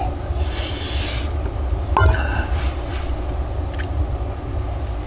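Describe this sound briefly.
Blizzard wind giving a steady low rumble around the log cabin.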